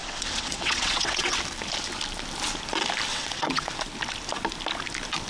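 Scattered light clicks and knocks of kitchen handling, the two sharpest about two and a half and three and a half seconds in.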